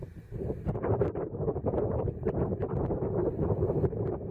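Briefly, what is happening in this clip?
Wind buffeting the camera microphone in rough, gusting rumbles.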